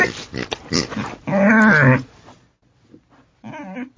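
Pigs vocalizing: a few short grunts and one longer, wavering call about one and a half seconds in, then a pause and a faint grunt near the end.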